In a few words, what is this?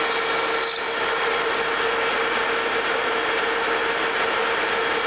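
metal lathe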